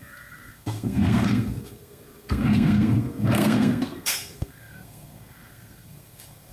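Kitchen drawers sliding open and shut on their runners, three slides in quick succession, followed by a sharp click.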